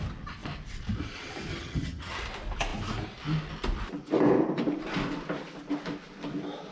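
Knocks and clunks of a motocross bike being settled in a pickup truck bed and strapped down, with the loudest clunk about halfway through and another sharp knock near the end.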